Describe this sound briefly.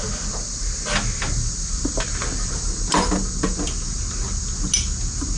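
Metal clinks and knocks as a carburetor with its fuel lines is handled and set down onto the carb spacer and intake manifold studs, a few sharp knocks spread out with quiet shuffling between.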